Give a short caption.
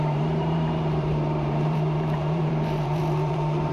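Engine of a small manure-scraping vehicle running steadily under load as it pushes its blade along a slatted cowshed floor.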